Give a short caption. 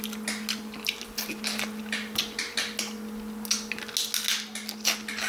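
Close-miked mukbang eating of crab and shrimp from a seafood boil: wet lip smacks, chewing and sharp clicks of shell being picked apart, over a steady low hum.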